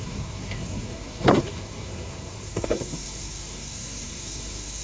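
A heavy thump of a firewood log being dropped about one and a half seconds in, then a few lighter wooden knocks. After that comes a steady high hiss of steam escaping from a narrow-gauge, wood-fired steam locomotive.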